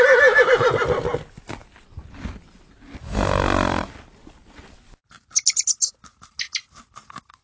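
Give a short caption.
A string of different animal calls one after another.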